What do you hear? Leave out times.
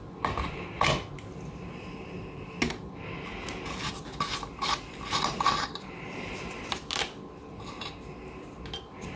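Sheet-metal parts of a toy steam engine handled by gloved hands: a run of light metal clicks and clinks as the turbine and chimney are lifted off and the boiler can's screw cap is twisted off, with scraping and rubbing of tinplate between them.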